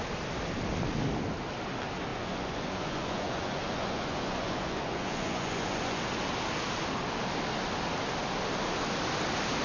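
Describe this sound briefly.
Sea surf breaking and washing around the legs in the shallows, a steady rushing wash with a few louder surges.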